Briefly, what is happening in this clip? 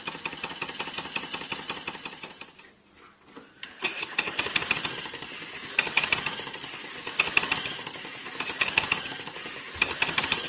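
Model Chiltern steam engine running fast with a rapid mechanical clatter.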